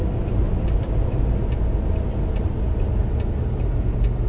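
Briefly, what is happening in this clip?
Semi-truck's diesel engine running steadily at highway speed, heard inside the cab as a constant low drone mixed with road noise, with faint light ticks here and there.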